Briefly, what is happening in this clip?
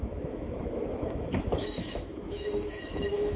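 Class 158 diesel multiple unit running slowly through the station.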